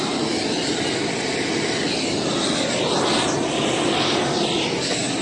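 Steady roar of an LPG gas blowtorch flame, fed from a gas cylinder, singeing a plucked chicken.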